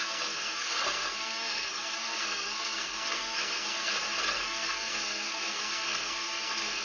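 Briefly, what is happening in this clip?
HomGeek 750W countertop blender's motor and six steel blades running steadily, churning milk, ice and apple pieces in its glass jug.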